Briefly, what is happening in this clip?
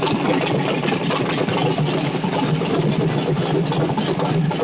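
Small-block V8 on E85 through a CSU blow-through carburetor, idling steadily while it warms up after a cold start with no choke.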